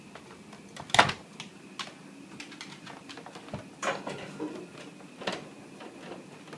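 Irregular clicks and rattles of a wire pet playpen as a small dog moves about inside it and paws at the bars, with the loudest knock about half a second in.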